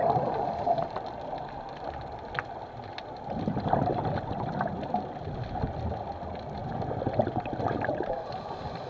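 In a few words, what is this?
diver bubbles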